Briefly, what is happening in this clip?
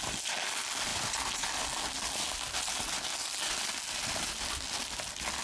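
Plastic bubble wrap crinkling and crackling as it is pulled open and unwrapped by hand.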